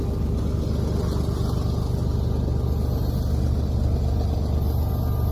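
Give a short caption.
CSX diesel freight train passing.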